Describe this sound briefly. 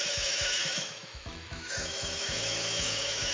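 Makita cordless angle grinder's abrasive disc grinding a steel frame, a loud steady grinding whine.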